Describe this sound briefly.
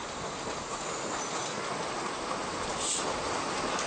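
Narrow-gauge steam locomotive hauling a short train of wagons, approaching and growing steadily louder as its wheels rumble and clatter on the track.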